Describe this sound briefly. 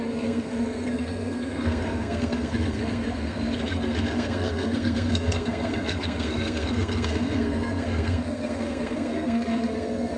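Delta 3D printer printing: its stepper motors whir continuously as the print head travels, over a steady hum.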